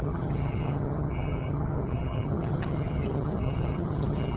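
A vehicle's reversing alarm beeping steadily, about two beeps a second, over a steady low rumble. A single sharp click about two and a half seconds in.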